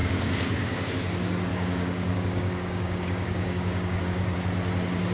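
Steady low mechanical hum from a running motor, with a sharp knock at the very start and a faint click about half a second in.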